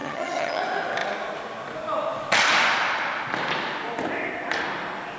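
Ball hockey sticks and ball knocking on a hardwood gym floor, with players' shouts, all echoing in the hall. A loud sharp impact comes about two and a half seconds in and rings on, followed by a few lighter knocks.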